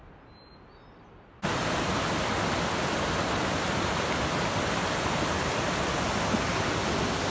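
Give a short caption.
A fast mountain creek rushing.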